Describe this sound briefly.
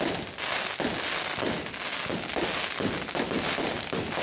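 Aerial fireworks display: a dense, rapid barrage of shell bursts and crackle.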